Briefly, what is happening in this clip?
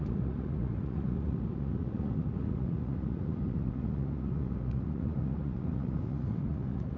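Steady, even roar of a Boeing 737-900ER airliner, heard from inside the passenger cabin. A few faint rustles of magazine pages being turned come and go.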